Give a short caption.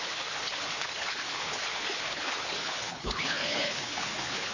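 Water splashing and rushing in a tank of live farmed eels: a steady hiss.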